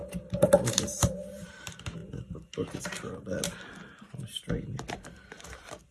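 Irregular light clicks and taps as a hand with long acrylic fingernails moves over the thin pages of an open Bible.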